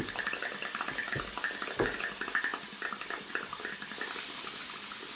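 Homemade single-cylinder model steam engine running on live steam: a steady hiss of escaping steam with fast, irregular chuffs and spits of condensed water from its leaking joints, and a light knock about one and a half seconds in.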